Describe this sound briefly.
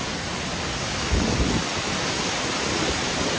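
Grey Mare's Tail waterfall pouring down, a steady dense rush of falling water that grows louder, with irregular low rumbles of wind buffeting the microphone.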